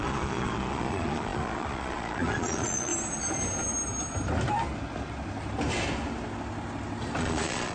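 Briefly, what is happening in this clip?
Split-body automated side-loader garbage truck working at the curb: its diesel engine runs steadily while the hydraulic arm lifts and empties a trash cart.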